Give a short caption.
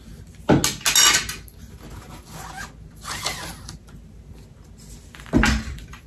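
A fly rod's sections being slid out of their carrying tube and handled.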